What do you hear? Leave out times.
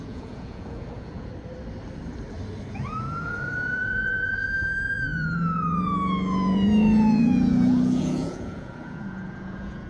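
Emergency vehicle siren wailing in three slow rise-and-fall cycles, the first the loudest with a low vehicle rumble under it, the later two fainter. Road traffic runs throughout.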